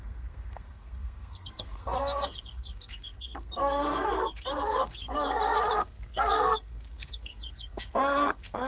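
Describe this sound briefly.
Polish tolbunt chicks peeping rapidly and almost without pause.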